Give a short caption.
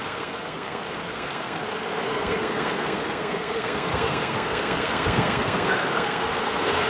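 Ocean waves breaking on a beach.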